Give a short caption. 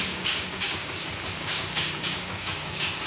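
Steady hiss of heavy rain.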